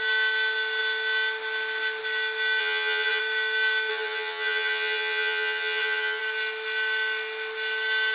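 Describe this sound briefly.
Small handheld rotary tool's motor running at a steady whine as it cuts a slot along the foam tail, with a light rubbing of the bit in the foam.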